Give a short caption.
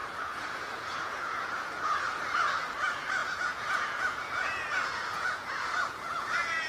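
Crows cawing, with many calls overlapping into a continuous chorus, and scattered sharp clicks on top.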